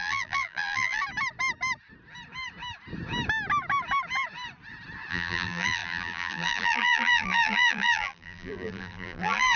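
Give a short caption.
Chorus of snow geese calling.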